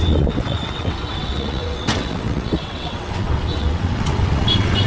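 A machete chops into a tender coconut near the start, then a single sharp knock about two seconds in, over a steady low rumble of road traffic.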